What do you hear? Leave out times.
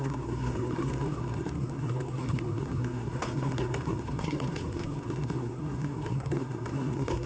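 Steady running noise of a moving bike, with short rattles and knocks scattered through it.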